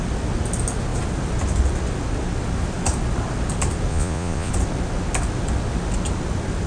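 Computer keyboard being typed on, with a few irregular, separate keystrokes over a steady low hum.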